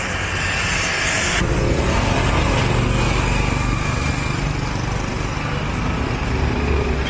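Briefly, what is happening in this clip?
A motor vehicle engine running close by, steady and loud, over general street noise.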